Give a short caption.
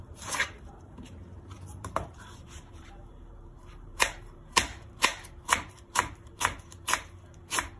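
Knife chopping a peeled onion on a wooden cutting board.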